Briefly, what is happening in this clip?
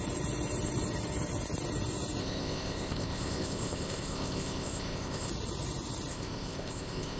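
1000 W automatic laser welding machine welding a bearing shaft.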